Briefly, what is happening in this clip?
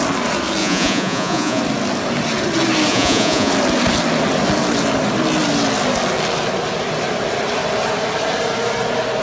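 Super late model stock cars' V8 engines running laps on the oval, several at once.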